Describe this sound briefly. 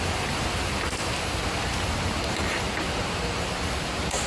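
A handful of short, sharp metallic clicks and taps from a torque wrench and socket working a nut.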